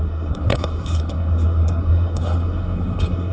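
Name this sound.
cricket bat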